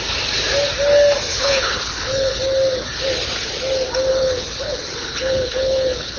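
A dove cooing faintly in the background: a three-note phrase, the middle note longest, repeated four times at an even pace.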